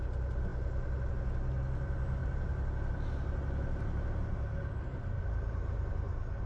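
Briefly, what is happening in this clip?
Semi-truck's diesel engine and road noise while driving along, heard from inside the cab: a steady low rumble with a faint, even hum above it.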